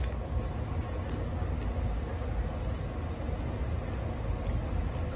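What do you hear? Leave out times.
Steady low rumble with a faint constant hum and a few soft clicks.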